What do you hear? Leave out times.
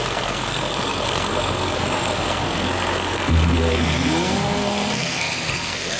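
Chainsaw revving up and down several times over a steady background noise.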